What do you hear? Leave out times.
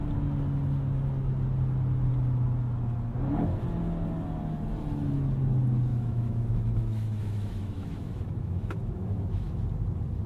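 2021 VW Golf GTI Mk8's turbocharged 2.0-litre four-cylinder engine and exhaust under hard acceleration.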